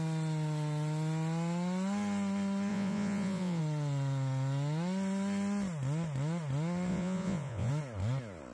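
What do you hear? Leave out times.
Stihl MS461 two-stroke chainsaw held at full throttle cutting green fir, its steady high engine note dipping briefly now and then as the chain takes load.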